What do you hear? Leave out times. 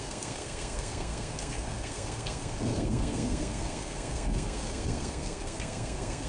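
Steady rain falling, with low rumbles of thunder swelling up several times.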